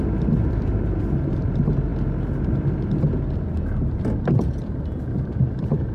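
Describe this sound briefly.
Steady engine and road noise inside a moving car.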